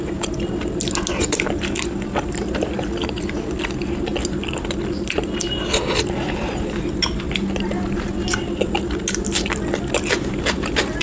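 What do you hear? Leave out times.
Close-miked eating: a person chewing and biting food with crunchy bites, making irregular sharp clicks, over a steady low hum.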